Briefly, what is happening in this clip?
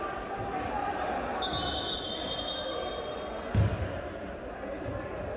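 Futsal ball being kicked and thudding on a hardwood gym floor amid the voices of players and spectators, echoing in a large gymnasium.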